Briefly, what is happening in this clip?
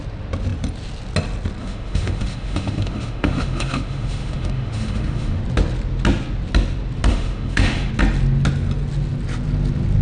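Metal spatulas scraping and tapping on a steel rolled-ice-cream cold plate as the chocolate-studded ice cream base is chopped and spread thin.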